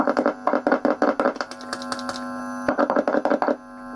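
A metal screwdriver tapped rapidly on a newly fitted Fender Pure Vintage '55 Jazzmaster pickup, heard as quick pitched clicks through the amplifier over a steady hum. It is a tap test to check that the pickup is wired and working. There is a run of taps for about two seconds, a short pause, then a second run.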